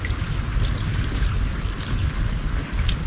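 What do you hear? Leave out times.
Melting ice dripping and trickling: many small scattered ticks and drips over a steady watery hiss, with a low rumble underneath.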